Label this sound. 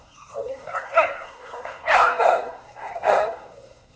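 puppy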